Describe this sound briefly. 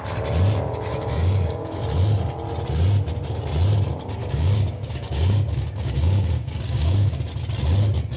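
Drag-racing Edsel's engine running and revving up.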